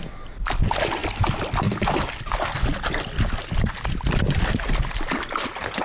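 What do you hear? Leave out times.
Rainbow trout thrashing in a landing net held in the lake water.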